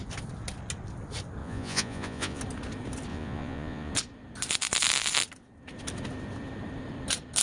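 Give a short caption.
Arc welding on steel, laid down in short welds.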